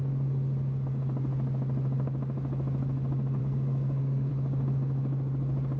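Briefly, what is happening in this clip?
Helicopter in flight, heard from on board: a loud, steady drone of engine and rotors with a strong constant hum that does not change.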